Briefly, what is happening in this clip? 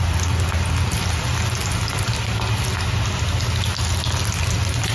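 Gram-flour-battered green chili rings deep-frying in hot oil: steady sizzling and bubbling with scattered sharp pops and crackles over a steady low hum.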